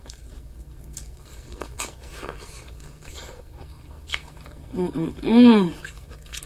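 Close-up biting and chewing of corn on the cob, with scattered small crunches of the kernels. About five and a half seconds in there is a short hummed voice sound that rises and falls in pitch.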